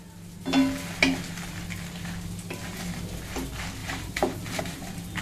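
Wooden spatula scraping through dried red chillies being roasted in a steel kadai, with the chillies rustling and lightly sizzling. The strokes are irregular and start about a second in, the first two the loudest.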